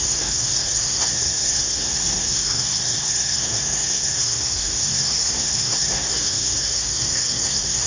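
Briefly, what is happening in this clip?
Steady high-pitched drone of an insect chorus in the surrounding trees, unchanging throughout, with a few faint ticks from the macaques handling the rubbish.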